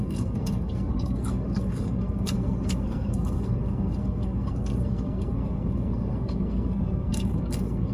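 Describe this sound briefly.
Close-up biting and chewing of a crispy breaded fried chicken wing: a string of small crunchy clicks over a steady low hum.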